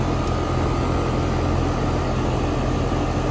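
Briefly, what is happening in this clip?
Newly installed Lennox central air conditioner's outdoor condensing unit running in cooling mode: a steady compressor hum under the condenser fan's even rush of air, with a faint high steady tone.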